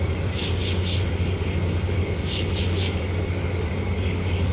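Night insects calling in short groups of about three chirps, repeating roughly every two seconds, over a steady low hum.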